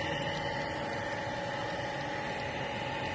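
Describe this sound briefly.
Steady diesel-engine sound from a sound-fitted model railway locomotive, running evenly with a couple of held tones over a continuous hum.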